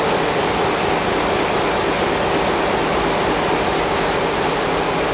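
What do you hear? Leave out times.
Ship's engine room at sea.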